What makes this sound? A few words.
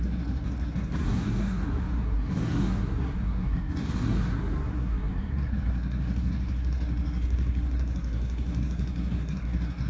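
lawn tractor engine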